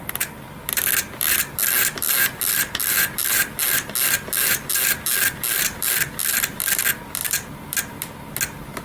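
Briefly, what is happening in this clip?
Blue Bird RC micro servo driving its arm back and forth in repeated quick sweeps, each stroke a short whir of the motor and metal gears.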